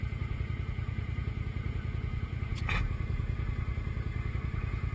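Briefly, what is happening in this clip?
ATV engine idling steadily.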